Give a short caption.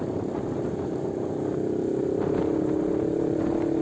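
Motorcycle engine running on the move in traffic, under a steady rush of noise.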